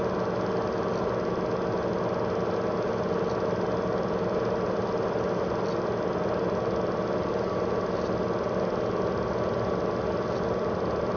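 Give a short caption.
Old Super 8 film camera running: a loud, steady mechanical rattle with faint ticks now and then.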